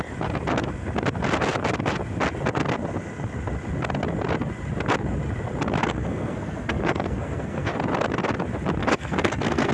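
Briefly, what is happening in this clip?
Wind buffeting the microphone of a moving motorcycle, a loud, steady rush with irregular gusty thumps, over the motorcycle's engine and road noise.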